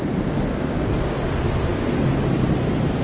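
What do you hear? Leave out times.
Steady rush of wind over the microphone of a camera carried on a moving bicycle.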